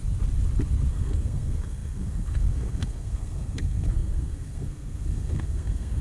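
Wind buffeting the microphone: a loud, uneven low rumble, with a few faint ticks near the middle.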